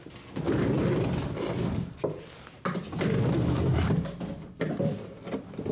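Window roller shutter being rolled up, its slats rattling, in two long runs of about a second and a half each with a sharp click between them.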